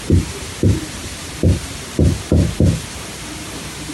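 Marker writing on a white board, heard as a series of short, dull knocks, about six of them at irregular intervals as the letters are stroked out.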